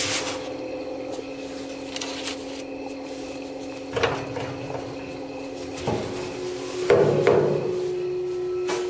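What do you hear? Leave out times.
Vacuum cleaner running steadily while its nozzle scrapes and sucks up packed lint inside a dryer cabinet.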